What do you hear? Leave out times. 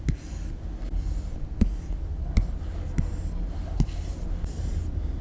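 Stylus nib tapping and sliding on an iPad's glass screen while drawing.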